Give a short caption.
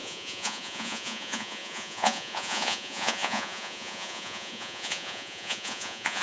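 Irregular light clicks, taps and rustles of a large thin-walled printed PLA vase being handled and turned over, with a faint steady hum underneath.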